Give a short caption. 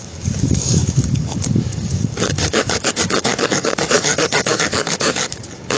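The saw blade of a Victorinox Ranger pocketknife cutting wood. Softer rubbing comes first.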